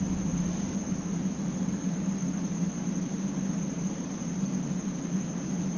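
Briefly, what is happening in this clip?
Steady background room noise: a constant low hum with a faint high-pitched whine and an even hiss, and no handling sounds.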